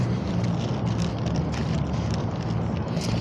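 Street traffic driving past: a steady engine hum under a haze of road noise, with some wind on the microphone.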